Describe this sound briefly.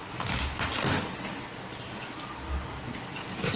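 A cardboard shipping box being opened by hand: rustling and scraping on the cardboard, with a few sharp clicks and taps.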